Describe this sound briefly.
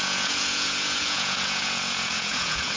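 Briggs & Stratton LO206 single-cylinder four-stroke kart engine heard from onboard at racing speed.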